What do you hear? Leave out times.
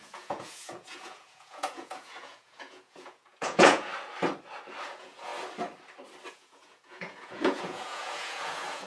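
A plywood cabinet being handled and slid into a steel-framed rolling cart: several sharp wooden knocks and bumps.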